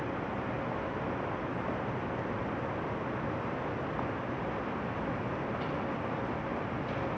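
A steady outdoor city roar, an even rushing noise like distant traffic that holds one level throughout, with a faint steady hum under it.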